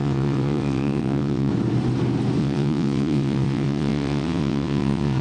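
Boat engine running steadily at low speed, a constant low hum with no change in pitch.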